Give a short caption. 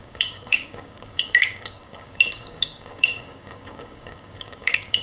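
Fast water drips from a tap falling into water in a plastic basin, unprocessed.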